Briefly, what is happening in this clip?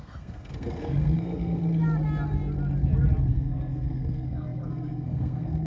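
Engine of a rock-crawling off-road vehicle running under load as it works up a sandstone ledge, revving up and easing off several times, with onlookers' voices calling in the background.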